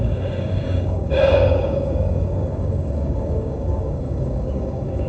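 Low, steady room rumble with a single soft breath from the person filming close to the microphone, about a second in.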